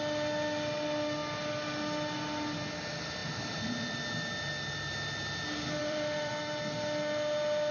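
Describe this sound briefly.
Three-spindle CNC router cutting a board, its spindle giving a steady high whine over noise.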